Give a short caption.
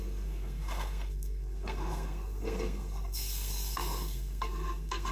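A spatula scraping and knocking against a metal frying pan while a flat batter bread fries with a light sizzle.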